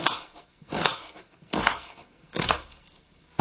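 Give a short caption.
Kitchen work with pots, dishes and utensils.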